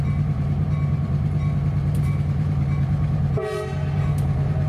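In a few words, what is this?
diesel locomotive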